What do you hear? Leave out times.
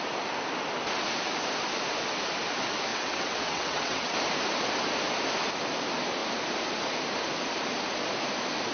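Iguazu Falls: a steady, loud, unbroken rush of heavy falling water, its level shifting slightly a few times.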